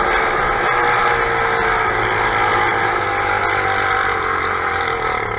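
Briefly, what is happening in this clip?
Motorized bicycle's small engine running under way.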